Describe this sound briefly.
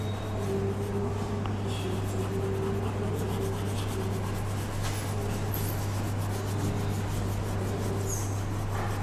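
Chalk rubbing and scratching on a blackboard as a tree is shaded in with green chalk, with a few short taps, over a steady low hum.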